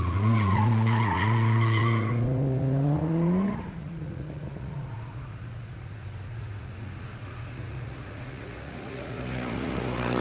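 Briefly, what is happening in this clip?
AWD Dodge Colt's 4G63 four-cylinder engine revving up and dropping back again and again as it is driven hard through an autocross course.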